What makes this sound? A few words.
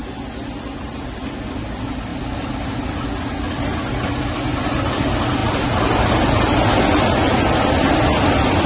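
diesel locomotive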